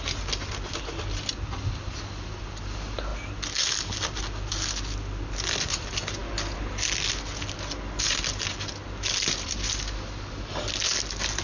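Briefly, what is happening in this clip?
Crisp layers of freshly baked baklava phyllo crackling and crunching in short, irregular bursts, a dozen or more of them with quiet gaps between.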